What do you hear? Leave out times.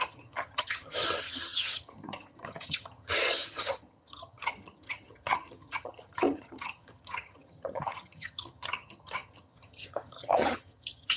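Close-up eating sounds of beef short rib soup: wet chewing and smacking of rib meat, with about five loud slurps of broth from a spoon in between.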